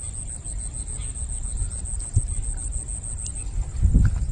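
A cricket trilling: a steady, rapidly pulsing high-pitched chirr that weakens a little past three seconds in. Under it there is a low rumble, and near the end a louder low rustle or thud.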